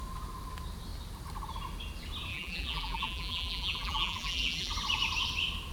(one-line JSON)
{"title": "水上, 埔里鎮桃米里, Taiwan - in the woods", "date": "2016-04-19 06:45:00", "description": "Bird sounds, in the woods", "latitude": "23.94", "longitude": "120.92", "altitude": "542", "timezone": "Asia/Taipei"}